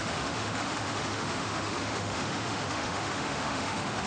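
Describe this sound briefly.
Pro Mod drag cars' engines running very loud at the starting line, a dense, steady wall of engine noise.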